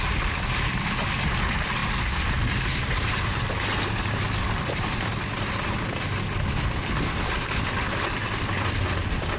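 Wire shopping cart pushed across a paved parking lot: a steady rattle from its wheels and basket.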